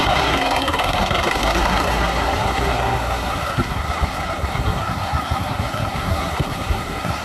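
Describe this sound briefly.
1979 Ford 7700 tractor's diesel engine running steadily with a deep rumble.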